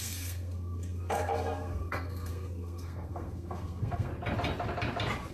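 Hand tools clanking and tapping on rusty steel car suspension parts: a ringing clank about a second in, then a cluster of clanks near the end, over a steady low hum.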